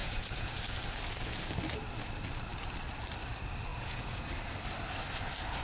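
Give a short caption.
Mini pig rooting and nosing about in garden mulch and grass: scattered rustling, crackling and small clicks as it digs and steps around.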